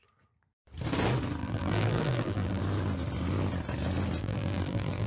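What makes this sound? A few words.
engine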